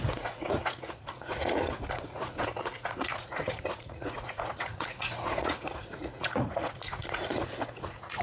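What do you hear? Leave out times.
A person chewing and biting into food close to the microphone, with frequent irregular short clicks throughout.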